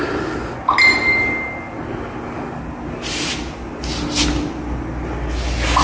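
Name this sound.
shop ambience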